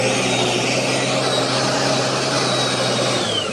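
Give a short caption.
Diesel engine of heavy earthmoving machinery revving up, holding under load and dropping back, several times over.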